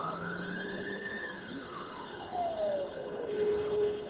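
Police siren giving one slow wail. It rises in pitch for about a second and a half, then falls back and settles on a steady low tone near the end.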